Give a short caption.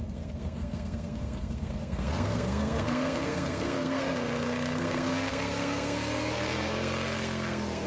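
Drag car engine revving hard through a burnout, with the hiss of spinning tyres.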